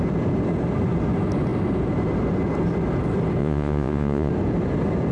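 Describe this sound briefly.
Steady cabin noise of a jet airliner in cruise, heard from inside the cabin: an even rush of air and engine noise, deep and unchanging, with a faint high whine held on a single note.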